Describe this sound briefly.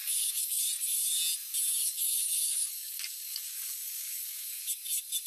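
Lathe turning tool cutting a spinning wooden handle.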